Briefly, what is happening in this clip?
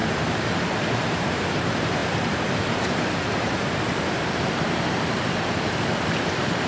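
Mountain river running over rocks and small falls: a steady, even rush of water.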